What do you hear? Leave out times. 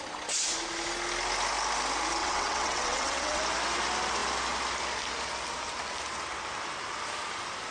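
A large road vehicle.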